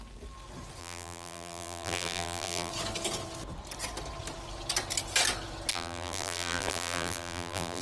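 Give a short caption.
Metal skillets knocking and scraping against the oven racks and door as pans are slid into and pulled out of a hot oven.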